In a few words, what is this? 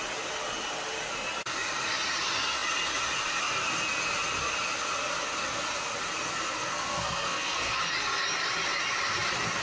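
hair dryer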